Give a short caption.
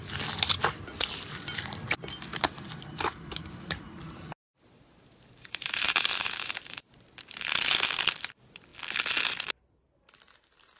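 Foam-bead slime (floam) being kneaded and squeezed by hand, a dense crunchy crackle of beads popping and rubbing.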